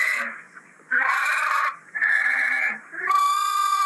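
Sheep bleating: four bleats in a row, each about a second long, the last one a clearer, purer note.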